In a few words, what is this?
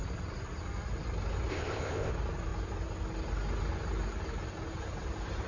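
truck engine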